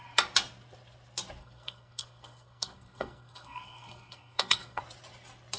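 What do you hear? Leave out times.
A silicone spatula stirring chopped beef, tomatoes, onions and bell peppers in a stainless steel pot, with about a dozen irregular clicks and knocks where it strikes the pot.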